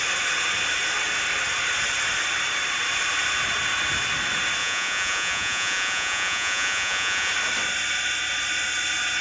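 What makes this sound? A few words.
steam locomotive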